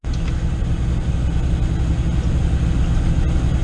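Car engine idling, heard from inside the cabin as a steady low rumble that starts just after a brief silence at the beginning.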